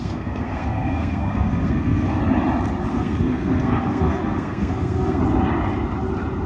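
Jet airliner flying low overhead: a steady engine rumble that swells slightly about half a second in and then holds.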